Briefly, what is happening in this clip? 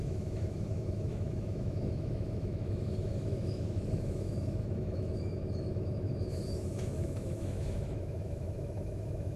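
ED4MK electric multiple unit heard from inside a passenger car: the steady low noise of the train running on the rails.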